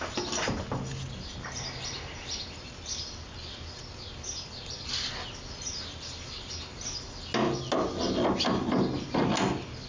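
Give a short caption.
Scattered knocks and light metallic clinks of tools and parts being handled at a table saw.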